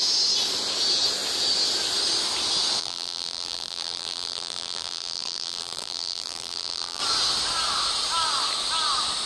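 Cicadas droning steadily in a high, pulsing chorus that swells and fades. From about six and a half seconds in, a bird gives a quick run of short arched calls.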